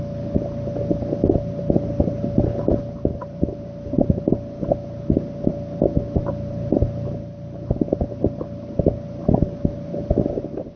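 Sound heard underwater beneath the ice: irregular dull knocks and clicks, a few a second, over a steady low hum, dying away near the end.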